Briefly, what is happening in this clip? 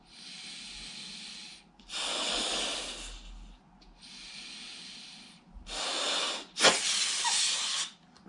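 A rubber balloon being blown up by mouth: several long breaths rush into it, one after another with short pauses between.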